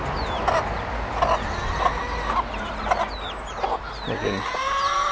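Chickens clucking: a hen's short clucks come about every half second, with chicks peeping in short high falling chirps. Near the end a long drawn-out, slightly rising call is held for about a second.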